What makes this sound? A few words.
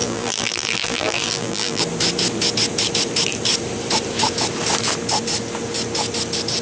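spray can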